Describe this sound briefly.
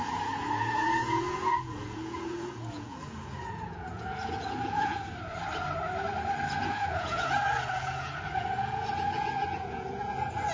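Pickup truck doing donuts: its rear tires squeal in a continuous, wavering screech while the engine revs up and down again and again.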